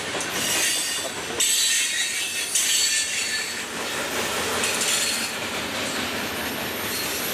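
Covered hopper cars of a freight train rolling past close by: a steady loud rumble and clatter of steel wheels on the rails. A thin high wheel squeal comes in toward the end.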